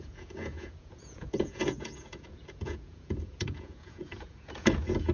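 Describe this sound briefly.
Irregular knocks, clicks and thuds of a replacement tow mirror being handled and fitted against a pickup truck's door, its mounting studs worked through the holes in the door.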